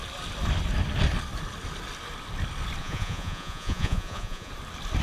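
Wind buffeting the camera's microphone in uneven gusts, with small waves washing against jetty rocks.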